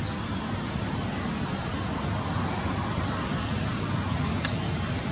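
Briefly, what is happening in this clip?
Steady low outdoor rumble throughout.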